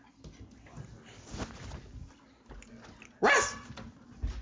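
A dog, worked up during rough play-biting, barks once loudly about three and a half seconds in, amid quieter scuffling.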